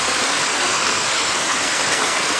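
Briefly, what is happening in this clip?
Steady rushing of a small waterfall splashing onto rocks and a shallow stream running over pebbles.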